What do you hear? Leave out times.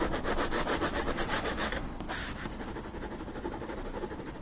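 Graphite pencil shading on sketchbook paper.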